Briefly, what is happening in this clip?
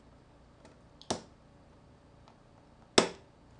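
Sharp plastic clicks and taps of a small tool on a mobile phone being taken apart.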